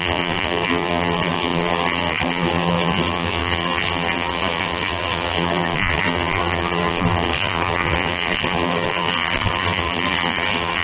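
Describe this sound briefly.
Underwater ambience.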